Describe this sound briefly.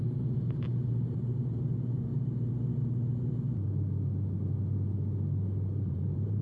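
Cabin drone of an ATR 72-500 turboprop in climb: a loud, steady propeller hum from the engine just outside the window.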